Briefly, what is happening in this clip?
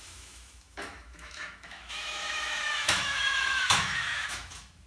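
Cordless drill-driver run in several short bursts to drive self-tapping press-washer screws into timber floor joists and steel angle brackets.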